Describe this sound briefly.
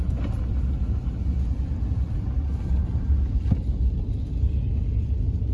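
Steady low rumble of a car driving along a snow-covered road, heard from inside the cabin.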